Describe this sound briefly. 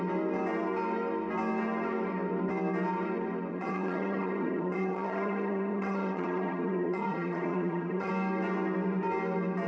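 Full peal of four steel church bells cast by Böhler of Kapfenberg in 1922, tuned to E-flat, F, G and B-flat, ringing together with their strikes overlapping steadily.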